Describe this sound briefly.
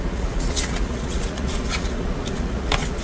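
Zingo game cards sliding and rubbing against one another as they are spread out by hand, in a few short rustles.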